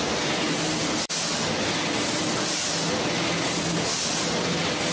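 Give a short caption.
Burmeister & Wain 884-VF-150 stationary diesel engine running just after start-up: a loud, steady hissing noise with a slow, even pulse.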